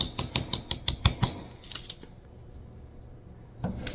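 Gas stove burner's spark igniter clicking rapidly, about five clicks a second, as the knob is held turned to light it. The clicking stops about one and a half seconds in and starts again near the end.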